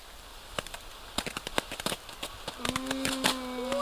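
Dancing butterfly ground firework going off with a rapid run of sharp crackling pops. About three seconds in, a steady whine joins the pops and holds.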